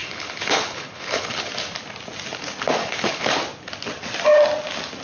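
Plastic packaging of a bag of individually wrapped cake rolls crinkling as it is handled, in several separate crackles. A brief voice sounds near the end.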